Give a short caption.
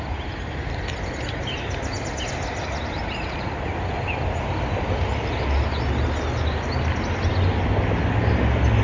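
Wild birds chirping and calling in scattered short phrases over a low rumble of road traffic.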